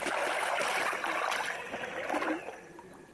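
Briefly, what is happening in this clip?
Shallow river water splashing and sloshing as a large redtail catfish is let go and swims off.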